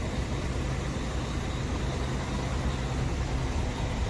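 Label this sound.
bus engine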